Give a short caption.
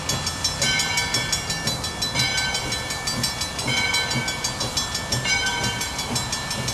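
Steam locomotive Valley Railroad #40 departing.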